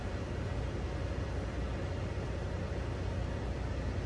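Steady low engine rumble heard inside a semi-truck's cab.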